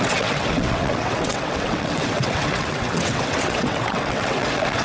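Choppy water splashing and slapping around sailing boats, with wind noise. There is a brief knock right at the start.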